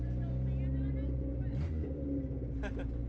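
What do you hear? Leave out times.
Toyota Corolla TE72 wagon's four-cylinder engine running on open headers with no exhaust, heard from inside the cabin while driving. The engine note holds fairly steady.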